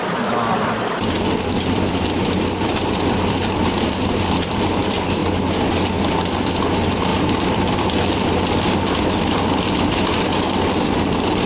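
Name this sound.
fishing boat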